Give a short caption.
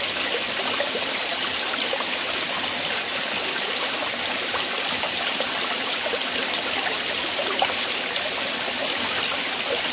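Shallow mountain stream running steadily over rocks, an even rushing trickle.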